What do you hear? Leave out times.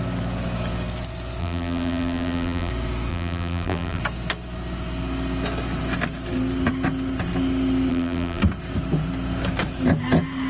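Excavator digging a trench: its diesel engine runs steadily while the hydraulics labour, shifting in pitch as the bucket works, and the bucket scrapes through soil and stones.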